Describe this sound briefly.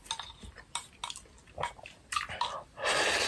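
Close-up mouth sounds of a person eating Jjapagetti noodles from a metal bowl.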